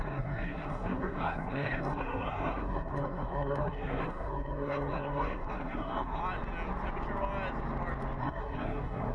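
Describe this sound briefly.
Nissan 240SX's engine and road noise heard from inside the cabin while cruising, the engine note holding a steady pitch.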